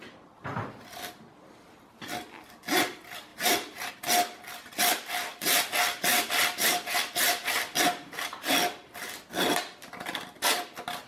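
Hand saw cutting through beef rib bones in back-and-forth strokes. The strokes are slow and sparse at first, then settle into a quick, steady rhythm of about three a second, with a faint steady tone under them.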